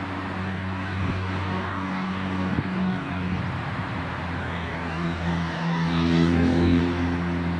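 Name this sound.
engine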